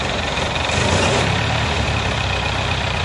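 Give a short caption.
Diesel engine of a tracked rice carrier running steadily as the machine manoeuvres on its crawler tracks. It swells louder briefly a few times.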